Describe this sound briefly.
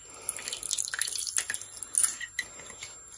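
Lemon juice dripping from a hand-held metal lemon squeezer into a bowl of sugar as the lemon half is pressed, with small sharp clicks and drips.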